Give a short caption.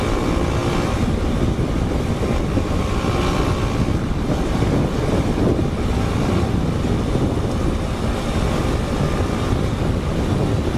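A motorcycle riding along, with heavy wind noise on the microphone over the engine's drone.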